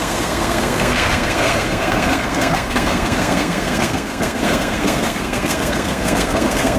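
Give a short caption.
Gothenburg M28/M29 high-floor trams passing close by over wet street track, wheels clattering over rail joints and points.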